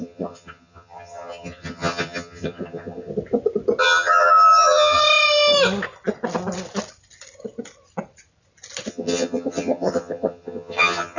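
A rooster crows once, about two seconds long, starting about three and a half seconds in. Soft chicken clucking and scratching in the straw sound quieter around it.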